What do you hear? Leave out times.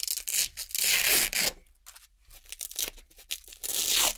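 Hook-and-loop (Velcro) circles being peeled off a Velcro-covered board.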